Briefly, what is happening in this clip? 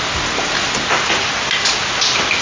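Light metallic clicks and taps, scattered and irregular, as small screws and an Allen socket are handled by hand against a motorcycle's transmission and frame, over a steady hiss.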